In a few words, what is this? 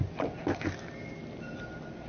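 slime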